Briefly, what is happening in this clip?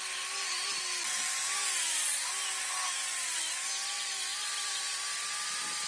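Angle grinder with a wire brush scrubbing rust off a pump housing: a steady motor whine over a hissing scrub, its pitch sagging each time the brush is pressed into the metal.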